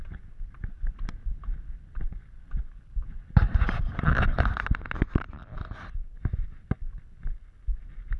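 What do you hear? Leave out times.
Footsteps on a gritty paved trail, walking uphill, over a low rumble of wind and handling noise on the camera's microphone.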